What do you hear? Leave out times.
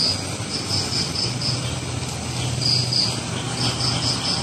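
Crickets chirping at night in repeated short pulsed trills, one burst after another. A few brief sudden noises cut through.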